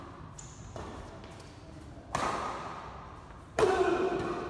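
Shuttlecock struck back and forth by badminton rackets in a doubles rally: two light hits early, then two hard hits about a second and a half apart, each ringing off the hall walls.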